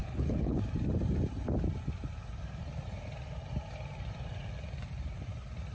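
Wind buffeting the microphone with a steady low rumble, and a burst of louder rustling and crunching about a half to two seconds in.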